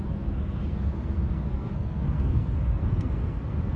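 Steady road and engine noise heard inside a moving Buick LeSabre's cabin: a low rumble with a faint engine hum.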